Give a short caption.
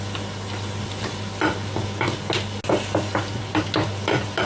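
Wooden spatula stirring shrimp and calamari in a hot frying pan, tapping against the pan: a couple of taps early.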